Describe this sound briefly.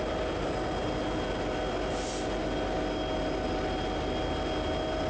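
Norfolk Southern diesel locomotives passing close by, their diesel engines running with a steady, loud drone over the rumble of the moving train.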